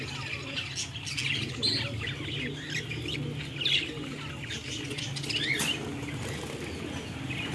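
A flock of caged budgerigars chirping and chattering, many short high calls overlapping, over a steady low hum.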